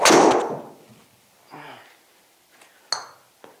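A driver strikes a golf ball about a quarter second in: one loud, sharp crack that dies away over about half a second in a small room.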